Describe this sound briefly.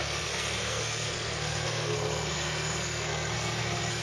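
Diesel train engines running steadily at a station, a loud even engine noise with hiss above it, as a JR KiHa 120 diesel railcar pulls in on the next track.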